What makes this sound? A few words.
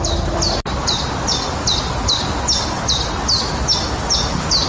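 songbird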